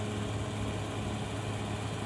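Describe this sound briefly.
Caterpillar D6R XL bulldozer's diesel engine running under load as the crawler pushes soil, with a steady low hum and a held whine.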